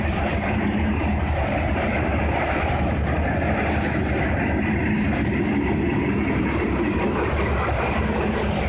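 Freight cars of a Union Pacific mixed train (tank cars and covered hoppers) rolling past close by: a loud, steady noise of steel wheels running on the rails.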